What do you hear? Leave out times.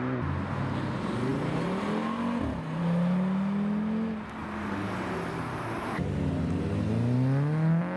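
Several performance cars, among them a VW Golf GTI hatchback, an Audi TT and a Honda Civic hatchback, accelerating hard away one after another.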